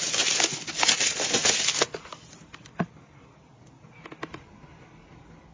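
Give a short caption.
Crinkling and rustling of packaging as a glossy boxed gift set is handled and opened.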